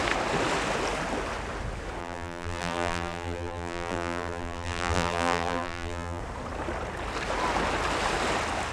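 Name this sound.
waves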